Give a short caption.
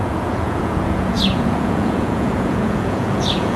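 Steady jet noise from an overflying Dassault Falcon 20 business jet's twin turbofan engines.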